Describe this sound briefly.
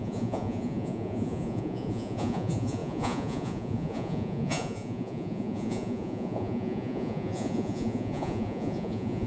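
BAe Jetstream 32 twin turboprop taxiing, its Garrett TPE331 engines and propellers running with a steady drone made of several low engine tones.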